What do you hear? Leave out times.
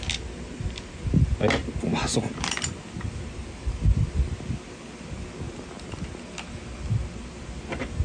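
A screwdriver driving screws into a plastic gel blaster receiver during reassembly: scattered small clicks, taps and metallic clinks with dull handling bumps.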